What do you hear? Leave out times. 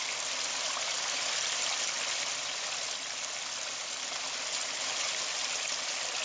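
Shallow stream water running steadily over and around a fallen log, an even rushing and splashing.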